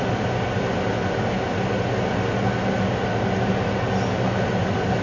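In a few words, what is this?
machine hum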